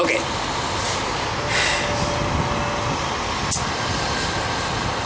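Steady low rumble of city street traffic and outdoor background noise, with a faint steady hum in the middle and a single short click about three and a half seconds in.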